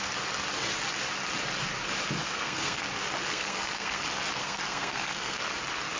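Beef and onions frying in a stainless steel pot, a steady sizzling hiss with a few faint ticks.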